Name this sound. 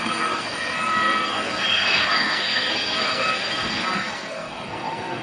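jet aircraft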